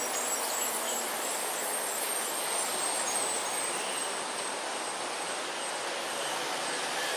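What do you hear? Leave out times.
Steady outdoor background noise, an even hiss with no clear single source.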